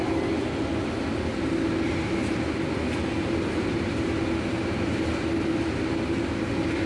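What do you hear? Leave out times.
Steady machinery hum of an indoor pool room, an even rushing noise with one constant low drone throughout.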